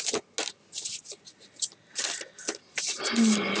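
A deck of Nature's Whispers oracle cards being shuffled in the hands: a quick, uneven run of short papery slaps and rustles as the cards slide against each other.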